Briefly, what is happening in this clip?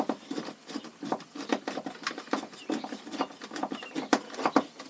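Irregular clicks, taps and scrapes of hands fitting a plastic pressure-washer nozzle holder onto a wooden wall.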